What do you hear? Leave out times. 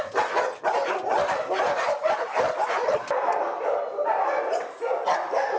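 Many dogs barking at once in a shelter kennel, a dense, unbroken din of overlapping barks with no pause.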